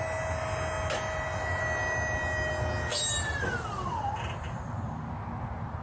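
Haulotte 3522A man lift's motor running with a steady whine. About three seconds in it cuts off with a sharp click, and its pitch falls as it spins down.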